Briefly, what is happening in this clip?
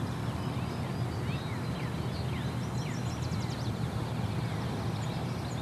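Small songbirds chirping and trilling in short repeated phrases over a steady low outdoor rumble.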